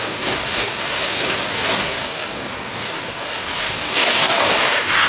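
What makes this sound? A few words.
plastic bag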